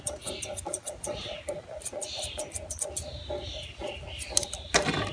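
Thinning shears snipping through the long hair on a Newfoundland dog's foot: a run of short, crisp metallic snips, a few each second. About four and a half seconds in there is a louder rustle lasting about a second.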